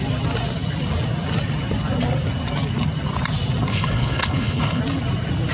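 Outdoor forest ambience: a steady low hum under faint, steady high tones, with short rising chirps every second or so. Three sharp clicks stand out, one at the very start and two more about three and four seconds in.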